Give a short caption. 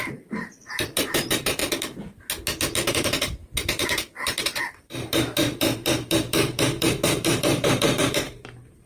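Flat wood-carving chisel pushed by hand through wood, the blade crackling through the fibres in rapid runs of clicks.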